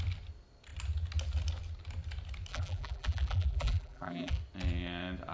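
Typing on a computer keyboard: a quick, uneven run of key clicks for about four and a half seconds. Near the end it gives way to a man's voice holding one drawn-out sound.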